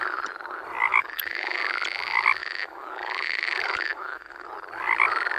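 Water frog croaking, a run of repeated rasping calls at roughly one a second.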